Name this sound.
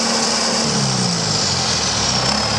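diesel engine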